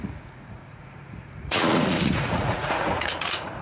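A MAS 1936 bolt-action rifle in 7.5×54 French fires one shot a little before halfway through, followed by a long echo. Near the end come several sharp metallic clicks as the bolt is worked.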